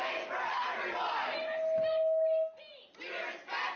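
A crowd of protesters shouting a line together in unison ("Except you, you do not deserve a space!"). About halfway through, one long held shout breaks off, and after a short lull the shouting starts again.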